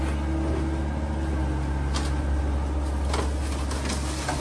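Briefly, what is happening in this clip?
Hyundai mini excavator's diesel engine running under load, a steady low drone with a higher whine that comes and goes, as the machine climbs onto a truck bed. Scattered metal clanks and knocks run through it, several of them sharp.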